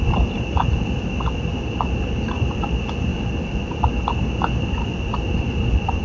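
Raccoon eating dry food from a ceramic dish, irregular crunching clicks about two or three a second. A steady high-pitched whine runs underneath.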